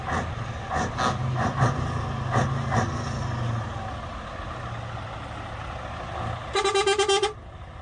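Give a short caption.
A convoy of heavy trucks drives past with their diesel engines running as a steady low rumble.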